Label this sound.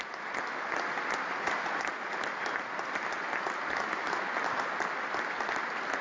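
crowd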